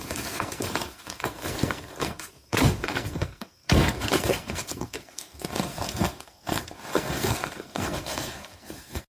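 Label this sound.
rustling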